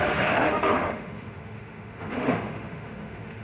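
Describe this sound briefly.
A cargo barge's engine running steadily under way.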